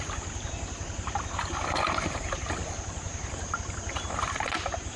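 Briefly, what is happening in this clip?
Hands splashing and sloshing in a shallow rocky stream, with stones and water knocking in irregular bursts, over a steady background hiss.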